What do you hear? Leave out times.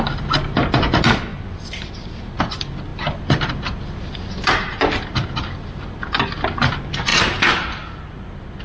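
Plastic grille trim on a pickup's front end being handled and pried at, giving irregular clicks, taps and knocks.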